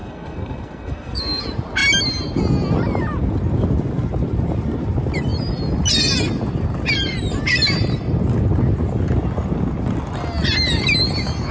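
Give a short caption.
A flock of gulls calling.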